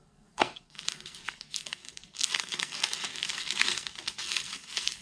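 Bubble wrap and a thin plastic bag crinkling in the hands as a plastic miniature is unwrapped, busiest in the middle, with a single sharp click about half a second in.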